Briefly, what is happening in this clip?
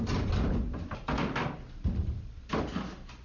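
Plastic wheelie bin lids being lifted and dropped shut and rubbish thrown in, giving a series of loud bangs and knocks.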